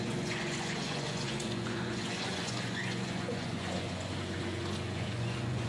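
Water trickling steadily from a raised spa's spillover into a swimming pool, with a faint steady hum beneath it.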